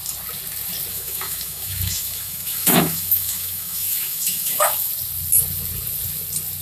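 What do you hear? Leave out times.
Onions and spice pastes sizzling steadily in hot oil in a metal kadai, stirred with a steel spatula that scrapes and clicks against the pan now and then.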